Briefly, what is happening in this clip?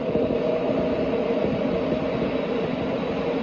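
Tokyo Metro 17000 series subway train running at speed through a tunnel, heard from inside the car: a steady rumble of wheels on rail with a constant hum from the drive, echoing off the tunnel walls.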